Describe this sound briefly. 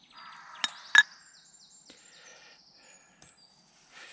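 Woodland birds singing and chirping, with a few sharp metallic clinks of metal tongs setting charcoal on a stainless steel billycan lid.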